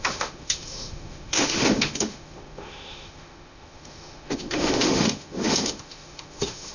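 Scattered knocks, clicks and rustles of small objects being handled on a hard floor, with a louder clatter about one and a half seconds in and a longer scraping rustle about four and a half seconds in.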